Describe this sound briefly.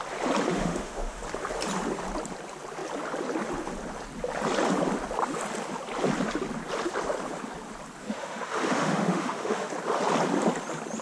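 Legs wading through a shallow stream.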